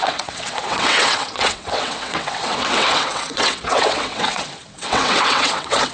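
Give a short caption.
Hands squeezing and kneading a large mass of wet slime mixed with foil confetti and glitter: repeated squelching, crackling squishes.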